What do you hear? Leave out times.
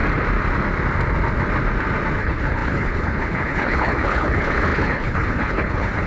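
Racing kart's engine running at speed, heard from the driver's seat.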